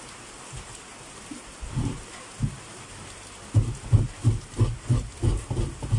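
Coconut half being grated by hand on a wooden grater stool: rhythmic scraping strokes, a couple at first, then a steady run of about three a second, over the steady patter of rain.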